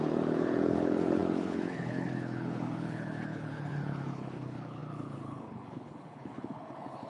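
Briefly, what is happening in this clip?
Yamaha M-Slaz 150cc single-cylinder motorcycle engine heard from the rider's seat. It runs on the throttle, eases off and runs lower and rougher while slowing.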